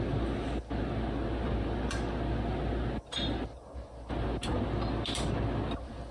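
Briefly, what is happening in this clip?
Kitchen knife cutting raw calabaza (West Indian pumpkin) into chunks held in the hand, with a few sharp clicks and taps of the blade and pieces against the plate.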